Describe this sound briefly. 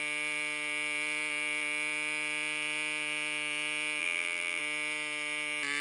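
RYTM 2.5cc model diesel engine, a compression-ignition two-stroke, running at full speed on a test stand and turning a 9x6 propeller at about 9,000 rpm.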